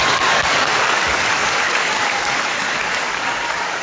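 Audience applauding. Separate claps are heard at first, then they blend into a steady wash that slowly fades.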